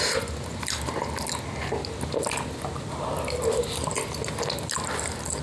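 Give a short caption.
Close-miked eating of rice and spicy meatballs by hand.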